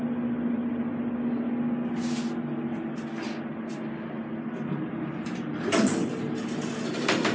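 Elevator car's steady hum, with the car's sliding doors clunking and rattling open in the second half.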